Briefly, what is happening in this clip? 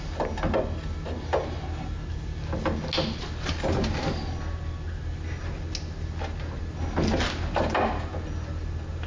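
Side cutters snipping small notches into the aluminum edge of an aftermarket radiator: irregular sharp clicks and snaps with handling rattles between them, over a steady low hum.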